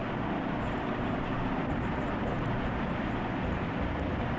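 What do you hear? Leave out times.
Steady background noise: an even hiss with a low rumble underneath, no distinct events.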